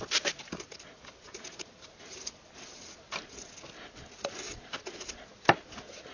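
Solvent being poured over a plastic CVT oil filter held above a basin: irregular splashes, drips and small knocks, with a sharper knock near the end.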